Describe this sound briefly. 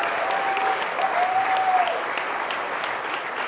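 Audience clapping and cheering.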